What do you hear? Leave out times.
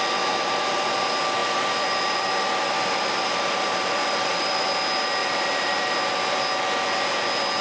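MD 500 helicopter in cruise flight heard from inside the cabin: its Allison 250 turboshaft and rotor drive give a steady, loud whine of several high tones over a dense rushing noise.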